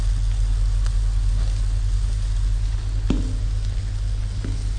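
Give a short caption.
Sausages and chicken sizzling steadily on a grill grate over a campfire, with a few short clicks of metal tongs against the grate.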